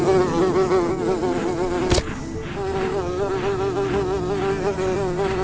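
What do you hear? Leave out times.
Small flying insects buzzing, the pitch wavering up and down as they dart about, in a string of short stretches that break off abruptly and start again. A lower hum runs beneath.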